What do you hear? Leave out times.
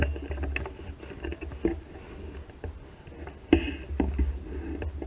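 Handling noise from a camera mounted on a gun: irregular knocks, clicks and scraping with a low rumble in stretches as the gun is shifted and aimed.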